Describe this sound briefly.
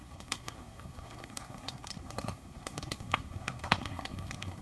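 Fireplace fire crackling faintly, with irregular sharp pops over a low steady rumble of the flames.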